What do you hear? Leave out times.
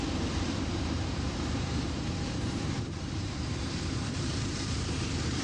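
Norfolk Southern diesel-electric freight locomotive with its engine running, a steady low rumble under a noisy hiss.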